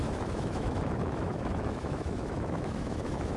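Wind buffeting the microphone aboard a moving boat on the river, a steady rumbling noise heaviest in the low end, with the boat's running noise underneath.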